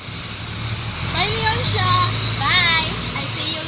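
A young female voice talking in short phrases, over a low rumble that swells and fades across the first three seconds.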